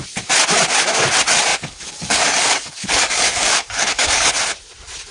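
Repeated scraping strokes as a straightedge and gloved hands work a crumbly sand-and-cement mortar bed level for tiling. The scraping stops about four and a half seconds in.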